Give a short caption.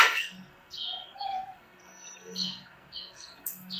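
Close-up eating sounds: a metal fork and spoon clicking and scraping against a ceramic plate at irregular moments, with chewing and mouth smacking in between.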